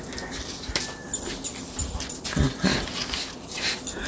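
A few brief, faint voice-like sounds, about two and a half to three seconds in, over quiet room noise.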